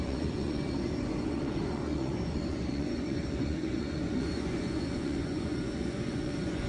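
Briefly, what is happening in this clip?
SBB EuroCity passenger coaches rolling past as the train pulls out: a steady low rumble of wheels on rails.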